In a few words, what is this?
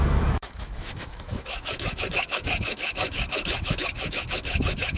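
hand tool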